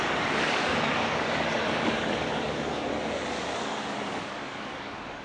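Steady outdoor background noise of wind and distant traffic, easing down in level over the last couple of seconds.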